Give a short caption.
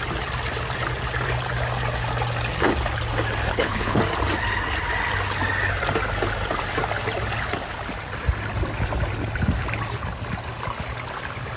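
Small stream trickling and splashing over rocks in a little cascade, steady throughout.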